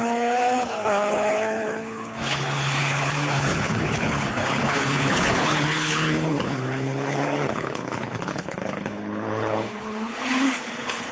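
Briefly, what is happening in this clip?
Rally car engines at racing speed, each car in turn. A Peugeot 106's engine revs hard, its note climbing through the gears and dipping at each shift.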